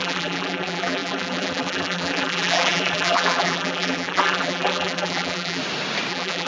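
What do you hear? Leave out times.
Steady city street traffic noise.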